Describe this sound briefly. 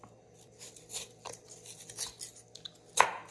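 A santoku knife slicing soft boiled Indian gooseberries (amla) on a wooden cutting board: soft, irregular taps of the blade.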